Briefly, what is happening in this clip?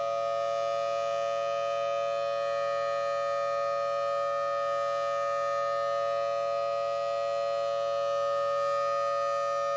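Federal Thunderbolt 1003 civil defense siren sounding a full alert, a loud, steady wail held at one pitch. Its rotator is broken, so the horn stays fixed and the sound keeps an even level, without the usual swell of a rotating horn.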